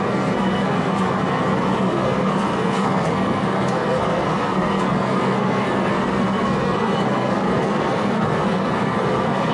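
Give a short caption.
Running noise inside the passenger car of a JR West 223 series 2000 electric train at speed: a steady rumble of wheels on rail with a steady humming tone.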